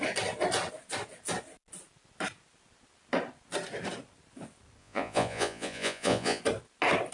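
Knife chopping fresh cilantro on a cutting board: a quick run of blade knocks, about four a second. The knocks thin to a few scattered ones for a couple of seconds about one and a half seconds in, then resume densely.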